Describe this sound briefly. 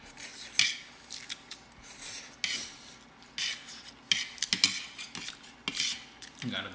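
Metal chopsticks clicking and tapping against plates at irregular intervals.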